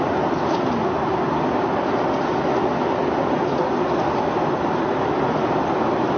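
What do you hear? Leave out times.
Steady cabin noise inside a Boeing 737-800 in flight: an even rushing of airflow and engine noise that holds at one level throughout.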